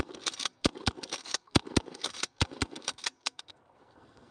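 DP-12 double-barrel pump-action 12-gauge shotgun fired in a rapid string of sharp bangs, about a dozen over three and a half seconds, then stopping.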